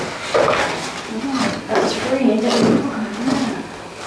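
Indistinct talking mixed with handling of a cardboard box and its plastic-wrapped contents, with a few sharp cardboard knocks, the loudest about half a second in.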